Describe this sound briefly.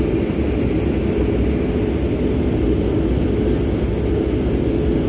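Jet airliner's engines at taxi power, heard from inside the cabin as a steady rumble with a hum.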